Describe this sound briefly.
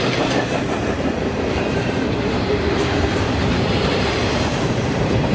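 Double-stack intermodal freight train's well cars rolling past steadily, the steel wheels running continuously over the rails.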